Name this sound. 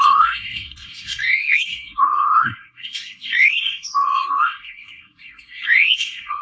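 parakeet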